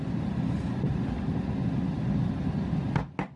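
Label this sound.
hammer and chisel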